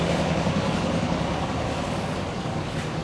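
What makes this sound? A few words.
vehicle engine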